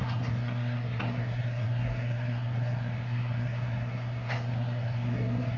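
A steady low mechanical hum, like a kitchen appliance or fan running, with a couple of light knocks from ingredients going into the blender jar.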